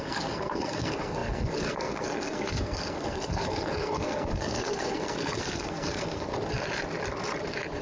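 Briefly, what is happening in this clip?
Wind buffeting the microphone over steady road noise while riding along a paved road.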